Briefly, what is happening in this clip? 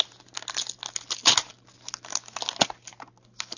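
Plastic wrap and foil card-pack wrappers of an Upper Deck Series One hockey box being torn and crinkled by hand as the box is opened and a pack is ripped open: irregular bursts of crackling and tearing with short pauses between them.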